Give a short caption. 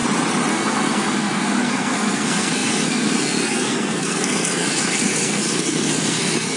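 Steady street-traffic noise heard while riding along a road: small motorcycle engines running alongside road noise, at an even level throughout.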